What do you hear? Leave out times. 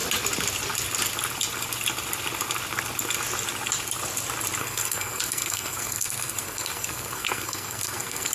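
Recorded wood fire crackling, a steady hiss dotted with frequent sharp pops, playing from a laptop.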